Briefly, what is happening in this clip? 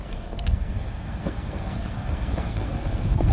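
Suzuki Jimny running at low revs as it crawls down a steep, rocky dirt track, with a few sharp clicks of stones under the tyres and wind rumbling on the microphone.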